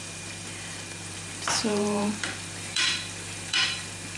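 Oil sizzling faintly as sesame-coated binangkal dough balls deep-fry in a small pot. Past the middle there are two sharp metal clinks, under a second apart, as a metal skimmer knocks against the pot.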